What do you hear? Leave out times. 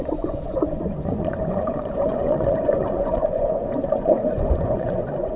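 Underwater ambience recorded with the camera: a steady wash of water noise with irregular low bubbling and gurgling swells.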